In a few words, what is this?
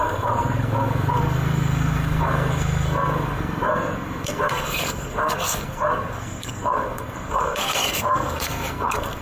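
animal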